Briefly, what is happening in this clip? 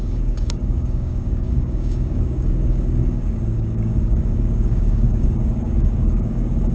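Steady low road and engine rumble of a car driving at highway speed, heard from inside the cabin.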